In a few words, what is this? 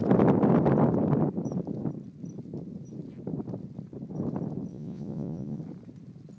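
horse hooves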